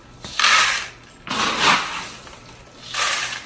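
Gray expanded clay pebbles (LECA) rattling as they are poured into a plastic plant pot. They come in three separate pours about a second apart, the second loudest.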